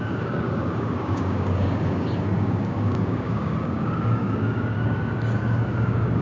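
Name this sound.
vehicle engine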